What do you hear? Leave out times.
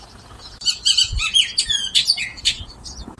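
Several songbirds chirping and singing in an overlapping chorus.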